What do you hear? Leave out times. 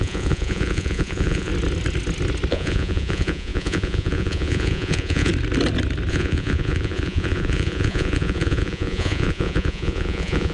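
A mountain bike ridden along a dirt trail, heard from a camera mounted on the bike: a steady rush of wind and rolling rumble, with frequent small knocks and rattles as the bike goes over bumps.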